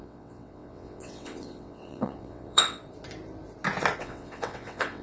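Clinks and knocks of a metal jigger, glass bottle and glass mixing jar being handled while measuring grapefruit juice for a cocktail. The sounds are scattered and start about two seconds in, with one bright, ringing clink just under three seconds in and a quick cluster of knocks around four seconds.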